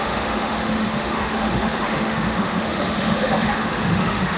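Steady running noise of a vehicle cruising on an expressway, heard from inside the cab: an even rush of tyre and wind noise over a constant low engine hum.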